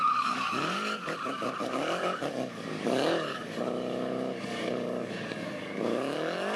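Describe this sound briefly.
Go-kart with a motorcycle engine revving hard again and again.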